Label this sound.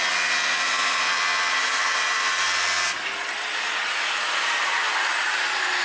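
power tool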